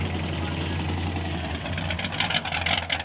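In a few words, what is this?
car engine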